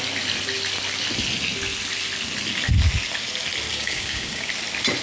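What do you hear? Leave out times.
Kitchen tap running steadily into a steel sink as a pot of boiled potatoes is drained and rinsed.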